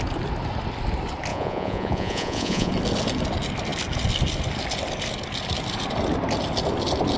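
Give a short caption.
Steady wind and water noise on the microphone, with scattered sharp clicks and taps as a small bluefish is handled on the line and lure.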